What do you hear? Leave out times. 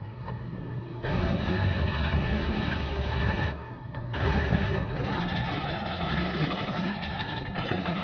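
Drill press running with an 11/16-inch bit cutting into a stone block, a steady grinding of the bit in the stone.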